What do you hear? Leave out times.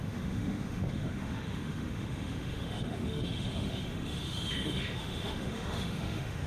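Steady rumble of road traffic with indistinct voices of people talking.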